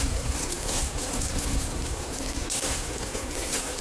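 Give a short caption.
Plastic courier packet crinkling and crackling as hands handle and turn it, with irregular sharper crackles throughout.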